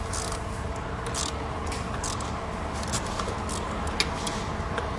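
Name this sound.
hand tool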